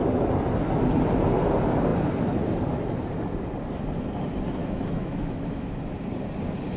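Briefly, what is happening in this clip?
GWR Castle class steam locomotive 7029 Clun Castle running past on the rails.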